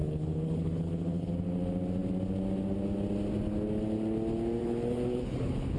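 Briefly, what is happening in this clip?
Ferrari engine accelerating up through the gears.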